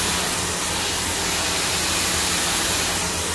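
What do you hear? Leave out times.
Handheld hair dryer (blower) running steadily: a continuous rushing hiss of blown air over a low motor hum, swelling slightly now and then as it is swept along the hair over a round brush.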